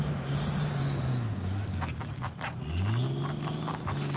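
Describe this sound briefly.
A car's engine revving hard while it is driven in a drift. The pitch climbs, holds and drops.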